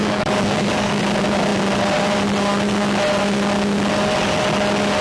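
Twin 1350Kv brushless electric motors and propellers of a Multiplex Twinstar model plane running under power at a steady pitch, over a constant hiss of rushing air.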